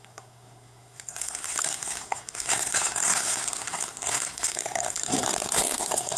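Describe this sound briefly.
Clear plastic packaging bags crinkling as hands handle them.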